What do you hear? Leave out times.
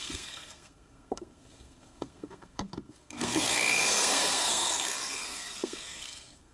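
Power drill driving out the screws that hold a subwoofer driver in its cabinet.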